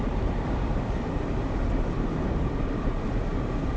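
Steady engine and road rumble of a manual car cruising, heard inside the cabin, with no revving or gear changes.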